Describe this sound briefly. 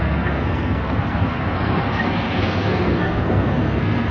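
SM31 diesel shunting locomotive's engine running steadily at close range, a low diesel hum under a dense, harsh mechanical noise.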